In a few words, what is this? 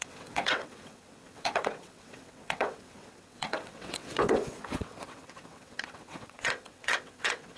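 wire stripper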